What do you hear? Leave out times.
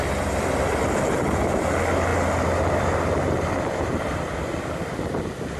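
Griffon 12000TD passenger hovercraft running under power as it drives off the shingle onto the sea: a loud, steady deep drone from its engines and twin ducted propellers over a rush of air.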